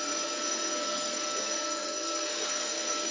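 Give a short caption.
Creality Ender 3 3D printer running a print: a steady whir from its cooling fans with the hum of its stepper motors as the print head moves.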